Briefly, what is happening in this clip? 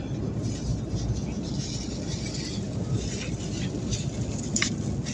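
Steady low drone of an airliner cabin in flight, with a few light clicks and scrapes of a metal spoon and fork against a foil meal tray.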